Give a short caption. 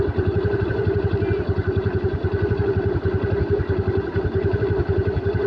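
A vehicle engine idling steadily, with an even, rapid firing pulse and no change in speed.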